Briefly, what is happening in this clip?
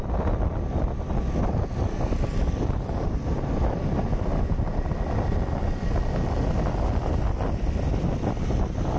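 Steady wind rumble on the microphone of a moving motorcycle, with the motorcycle's engine running underneath.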